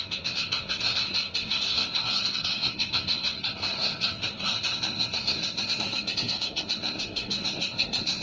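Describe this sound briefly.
Small live-steam garden-railway locomotive and its train of carriages and wagons running past on small-gauge track: a fast, even clatter of clicks over a steady hiss, keeping on throughout.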